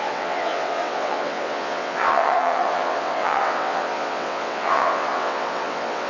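Dogs barking, three barks about two, three and four and a half seconds in, the first the longest, over a steady din of crowd chatter in a large exhibition hall.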